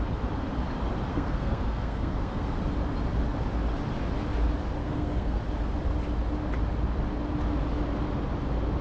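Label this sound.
traffic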